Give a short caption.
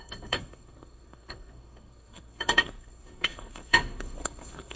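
Metal parts clinking and tapping as new valve lifters are fitted one by one into the lifter bores of a Rover 4.0-litre V8 engine block.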